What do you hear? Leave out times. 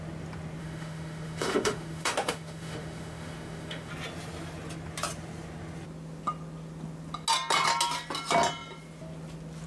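Stainless steel bowls and utensils clinking and knocking now and then as food is handled, with a quick run of clinks late on, over a steady low hum.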